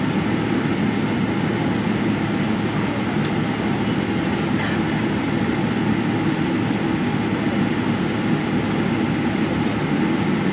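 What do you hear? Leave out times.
Cabin noise of a Boeing 777-300ER taxiing: a steady rumble and air rush from its GE90-115B engines at low power.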